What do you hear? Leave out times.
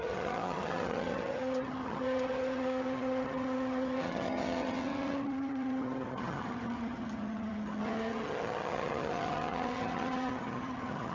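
Ferrari 430 Scuderia's 4.3-litre naturally aspirated V8 running hard at high motorway speed, heard from inside the cabin over road and wind noise. The engine note falls and climbs again a few times as the throttle is eased and reapplied.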